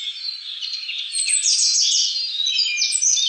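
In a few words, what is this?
birds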